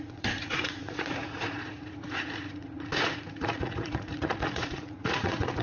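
Packet of cooked quinoa crinkling as it is squeezed and tipped into a glass bowl of flour, with scattered knocks and crackles, the loudest about three seconds in and near the end, over a faint steady hum.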